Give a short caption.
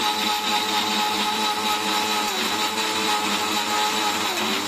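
Bajaj Classic 750 mixer grinder running at full speed, blending a smoothie in its stainless-steel jar.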